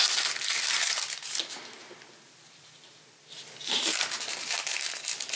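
Clear plastic packaging bag crinkling as a stack of die-cut cardstock labels is slid into it and the pack is handled. The crinkling comes in two spells with a quiet pause of about a second between them.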